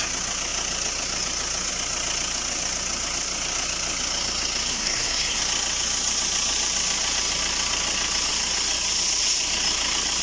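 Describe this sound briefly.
Tractor engine idling steadily.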